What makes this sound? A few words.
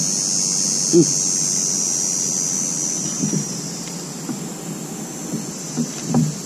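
insects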